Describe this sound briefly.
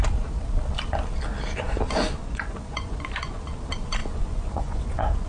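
Close-miked chewing and biting of a mouthful of rice and eggplant: wet mouth sounds with many short clicks all through. Wooden chopsticks tap now and then against a ceramic bowl.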